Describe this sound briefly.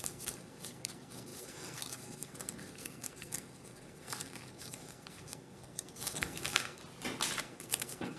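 Origami paper rustling and crinkling in the hands as folded paper modules are slotted together and creased, a run of short irregular crackles that grows louder in a few spells.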